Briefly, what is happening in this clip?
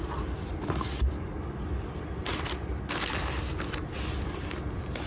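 Cardboard shoebox lid handled and lifted off with a few dull knocks and scrapes.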